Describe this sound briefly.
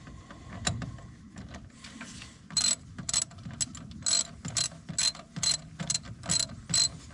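10 mm ratchet wrench clicking on its back strokes while tightening a tractor battery's negative terminal bolt.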